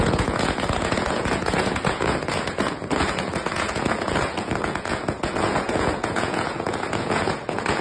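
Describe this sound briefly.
A long string of firecrackers (a ladi) going off on the road: a rapid, unbroken run of sharp bangs and cracks.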